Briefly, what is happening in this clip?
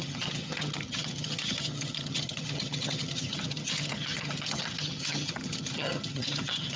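Large stacked-log campfire burning, the wood crackling and popping densely over a steady low rumble.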